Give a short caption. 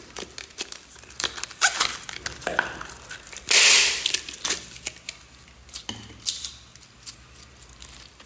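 Clear glitter slime being pulled from a plastic tube and stretched between the fingers, giving irregular sticky crackles and clicks.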